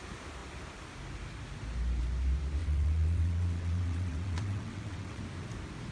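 Low engine rumble of a passing motor vehicle, swelling about two seconds in and fading away a few seconds later over steady outdoor noise.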